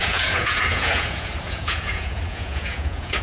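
A few short scratchy rustles about half a second in and one sharp click near the end, as an African grey parrot shifts about on a driftwood perch.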